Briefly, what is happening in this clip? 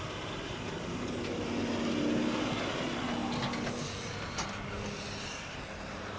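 Heavy diesel farm machinery working a maize silage harvest.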